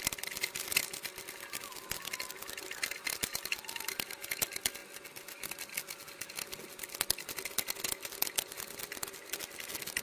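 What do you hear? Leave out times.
Heavy-duty staple remover prying staples out of a poker table's plywood edge through the old felt.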